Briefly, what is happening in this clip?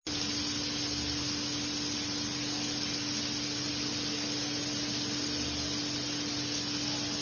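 Prawns frying in oil in a flat nonstick pan: a steady sizzling hiss, with a steady low hum underneath.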